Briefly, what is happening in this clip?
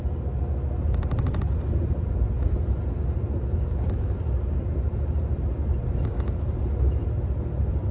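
Tokyu city bus driving along, heard from inside.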